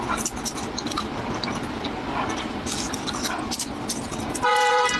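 Dry, papery garlic skins crackling and rustling as fingers peel a garlic clove, in quick irregular clicks. A brief, steady, high whine cuts in near the end and is the loudest sound.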